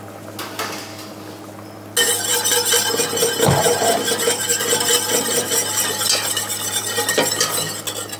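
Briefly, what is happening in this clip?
Wire balloon whisk rattling and scraping against the sides of a stainless steel stockpot while whisking thin tomato sauce to mix in salt and ground white pepper.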